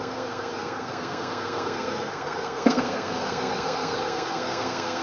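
Cat 390F hydraulic excavator's diesel engine running steadily while the boom lifts and the machine swings, with one sharp metallic clank about two and a half seconds in.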